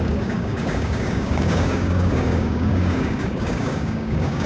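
Bus engine running under way, heard from inside the passenger saloon: a low, moany engine drone over road noise. The drone swells about one and a half seconds in. The bus is said to be in limp mode.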